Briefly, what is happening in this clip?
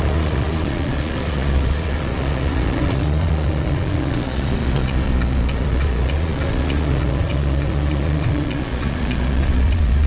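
Vehicle engine and road rumble heard from inside the cab while driving slowly in traffic.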